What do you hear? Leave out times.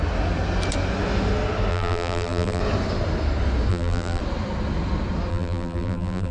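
Steady low outdoor rumble of town background noise.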